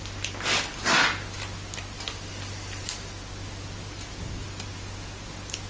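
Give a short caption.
Paper towel rubbing along a steel sword blade as it is wiped, giving scattered light clicks and short swishes.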